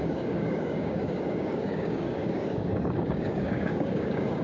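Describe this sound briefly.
A freight train of empty double-deck car-transporter wagons rolling past close by: a steady rumble of steel wheels on the rails.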